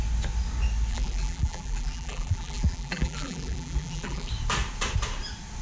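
A kitchen knife chopping a bunch of greens on a thick wooden chopping block: irregular dull knocks, with several sharper strikes about halfway through and near the end.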